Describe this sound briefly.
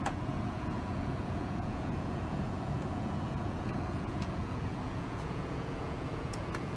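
Steady in-flight cabin noise of a Boeing 777-200ER airliner: a low, even drone of engines and airflow.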